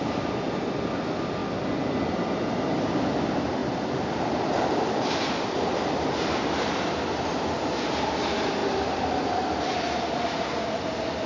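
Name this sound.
subway train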